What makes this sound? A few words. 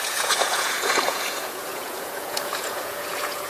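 water splashing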